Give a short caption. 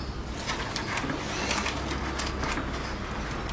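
Food and molded pulp lunch boxes being handled as lunch is packed: irregular rustling with soft taps and clicks.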